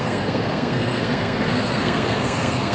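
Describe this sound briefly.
City street traffic: a steady rumble of vehicles on the road below.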